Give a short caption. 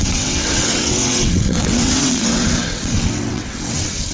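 Saito FA-62B four-stroke glow engine of a model P-51B Mustang running under power on its takeoff run across grass.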